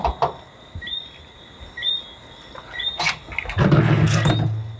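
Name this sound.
door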